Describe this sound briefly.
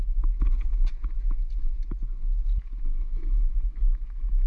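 Downhill mountain bike ridden fast over a rough dirt trail: frequent sharp clacks and rattles from the bike over the bumps, over a steady wind rumble on the camera's microphone.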